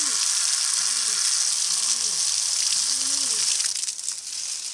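Garden hose spraying water onto a runner's nylon rain jacket, a steady hiss that drops away near the end. Short wordless vocal sounds come through underneath it several times.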